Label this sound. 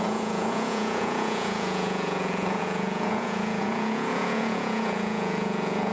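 motorcycle engine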